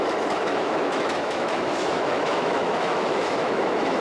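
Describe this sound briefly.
New York City subway train running at speed through a tunnel, heard from inside the car: a steady loud rumble of steel wheels on rail, with occasional clicks.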